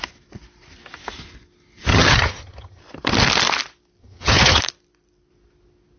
Sound effects > Objects / House appliances
Paper crumpling
Crumpling paper with hands